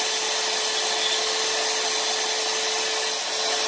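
Portable band saw running and cutting through 12L14 steel bar stock clamped in a vise: a steady sawing hiss with a constant mid-pitched hum.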